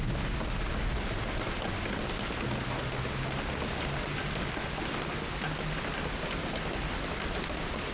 Mont-Saint-Guibert, Belgique - Rain
It's raining since a long time. It's a small storm. Just near a shed, a gutter is dismantled. Drops are falling on a old wheelbarrow.